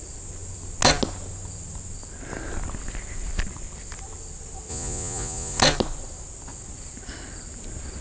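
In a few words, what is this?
compound bow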